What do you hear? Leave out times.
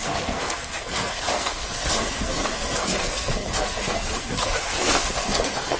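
Repeated splashing and sloshing of shallow pond water as bamboo polo fish traps are thrust down into it and people wade through, with wind rumbling on the microphone.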